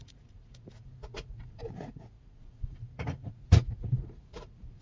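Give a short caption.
Kitchen food-prep handling noises: scattered clicks and knocks of a jar, knife and bread on a paper plate, with soft scraping of a knife spreading on bread. A faint steady low hum runs underneath.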